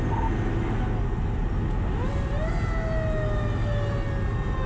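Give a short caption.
Steady engine and road noise inside the cab of a 2003 Pierce Dash fire truck under way.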